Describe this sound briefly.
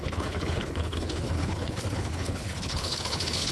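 Ryko in-bay automatic car wash running over the car, heard from inside the cabin: water spraying on the body and glass over a steady low machine hum.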